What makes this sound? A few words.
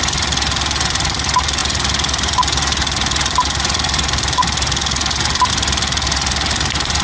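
film projector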